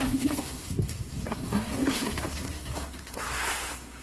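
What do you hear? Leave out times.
Pecans and dry leaves being gathered by hand off a canvas catch tarp into a plastic bucket: rustling and crackling.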